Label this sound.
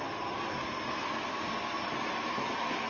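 vacuum cleaner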